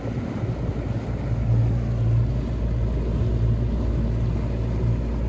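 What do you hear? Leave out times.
Bass boat running across the water: a steady engine hum with wind and water rushing past the microphone.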